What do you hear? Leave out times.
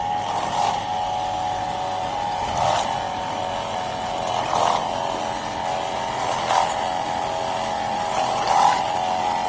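Small electric pumps of a ceramic-membrane water test rig humming steadily, with water and air bubbling in the tank.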